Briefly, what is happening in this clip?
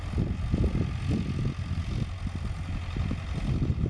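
David Brown 990 Selectamatic tractor's four-cylinder diesel engine running while pulling a mounted reversible plough, with a low, uneven pulsing note.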